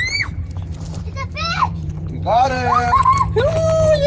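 Young children squealing and shrieking with excitement as a fish is landed: short high cries that swoop up and down, a cluster of them in the second half, and a longer held cry starting near the end. A steady low hum runs underneath.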